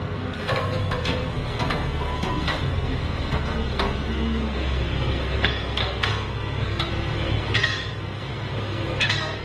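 Repair-shop work noise: scattered metal clinks and knocks from tools and parts, over a steady low hum.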